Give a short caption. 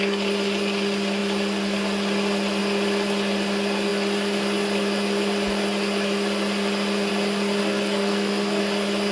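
NutriBullet personal blender's motor running steadily at one pitch, blending a smoothie of milk and ice.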